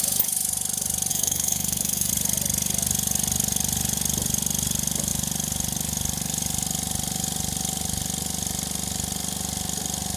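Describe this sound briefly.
OCA vacuum lamination machine's vacuum pump running just after being switched on, a steady hum with a high hiss that gradually grows quieter.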